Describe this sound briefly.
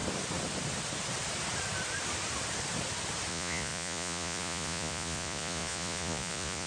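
Floodwater in a typhoon-swollen river rushing steadily through white rapids, a continuous full-bodied rush of water.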